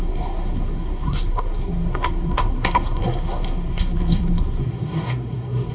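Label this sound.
toy mixer jar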